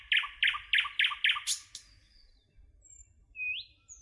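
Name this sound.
bird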